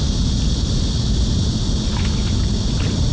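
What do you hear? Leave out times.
Steady outdoor ambience: a constant high drone of insects over a low rumble.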